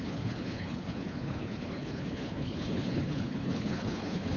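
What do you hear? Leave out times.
Double-stack container well cars of a long freight train rolling past, a steady rumble and clatter of steel wheels on the rails.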